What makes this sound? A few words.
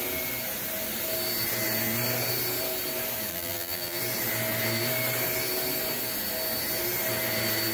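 vacuum cleaner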